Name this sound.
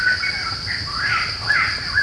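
birds and insects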